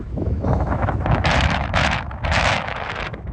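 Wind buffeting the microphone: a dense low rumble throughout, with several louder gusts of hiss in the middle.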